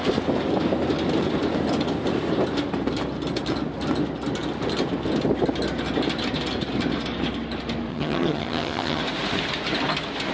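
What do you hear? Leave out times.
Swamp buggy's engine running as the open vehicle drives along a rough dirt trail, with a constant rattle and clatter of the body over the bumps.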